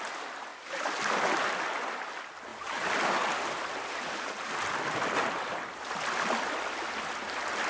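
Small waves washing and lapping: a noisy wash that swells and fades every couple of seconds.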